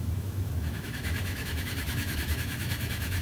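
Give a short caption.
Graphite pencil shading on drawing paper: faint scratchy strokes that stop briefly a few times, over a low steady hum.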